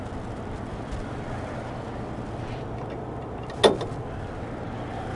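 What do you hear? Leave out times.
Steady low drone of idling diesel trucks.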